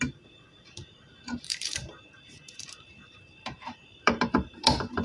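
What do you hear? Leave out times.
Irregular clicks, knocks and scrapes of a screwdriver and metal parts as an inverter's circuit board and aluminium heatsinks are unscrewed and handled, in clusters with short pauses.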